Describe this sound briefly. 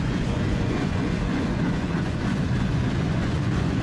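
Freight train of autorack and tank cars rolling past at steady speed: a steady low rolling noise of steel wheels on the rails.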